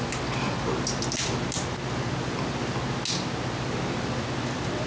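Eating noises from seafood being picked and chewed: a few short, sharp clicks and cracks, the loudest about one and a half seconds in and again past three seconds, over a faint steady hum.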